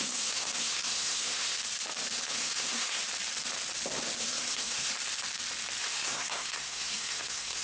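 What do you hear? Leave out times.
Moose meat, mushrooms and vegetables sizzling in a wide pan over a wood fire, stirred and scraped now and then with a spatula.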